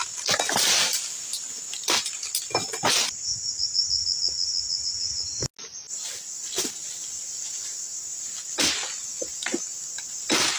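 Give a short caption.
Insects trilling steadily with a high buzz, in an oil palm plantation.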